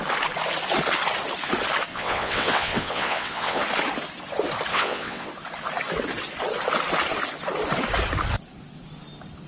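Splashing and sloshing of a person wading and crouching in shallow mangrove swamp water, irregular and continuous, cutting off suddenly about eight and a half seconds in. A steady high insect drone runs underneath.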